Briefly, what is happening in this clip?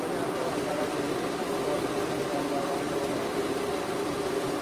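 Electric countertop blender running steadily at speed.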